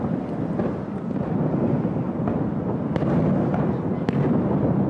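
Fireworks display: a continuous rumble of booms, with a few sharp cracks standing out about three and four seconds in.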